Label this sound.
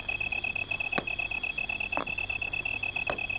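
cricket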